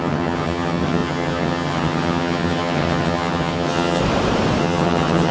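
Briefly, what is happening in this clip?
Fast, muddy mountain river rushing over rocks: a steady, dense noise of turbulent water.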